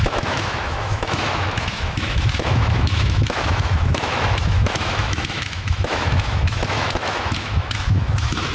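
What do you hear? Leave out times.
Professional fireworks display.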